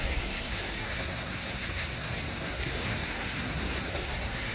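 Steady rushing hiss of splashing fountain water.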